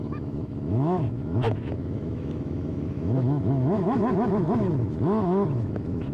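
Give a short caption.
Small motorcycle engine running and revving up and down in quick rises and falls.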